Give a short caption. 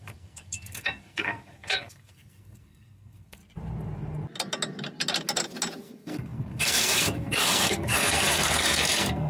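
Hand ratchet wrench with a 17 mm socket clicking in three quick bursts as it turns motor-mount nuts, with scattered single clicks and taps of the tool between the bursts.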